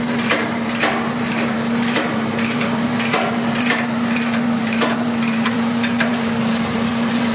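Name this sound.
wood shredding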